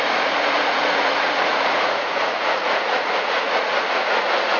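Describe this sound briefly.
Steady hiss of heavy rain and churning propeller wash from a push tug.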